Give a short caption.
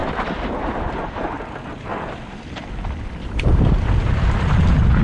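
Downhill mountain bike riding over a dirt trail: tyre noise and the bike's rattles and clicks.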